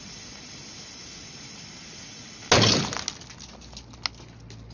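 Airsoft pyrotechnic grenade going off inside a stuffed rubber glove: a steady hiss of the burning fuse, then a single sharp blast about two and a half seconds in. A few scattered clicks follow as the pea filler and scraps land.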